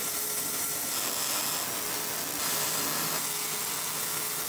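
Electric arc welder running a continuous bead on steel plate, a steady unbroken hiss.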